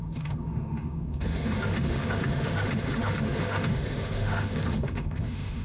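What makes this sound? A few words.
sewing machine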